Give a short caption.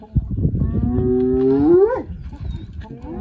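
A downed horned prey animal under feeding lions bellowing over and over.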